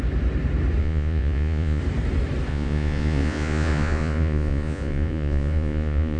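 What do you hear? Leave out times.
A car driving at a steady speed, giving a constant low engine and road rumble.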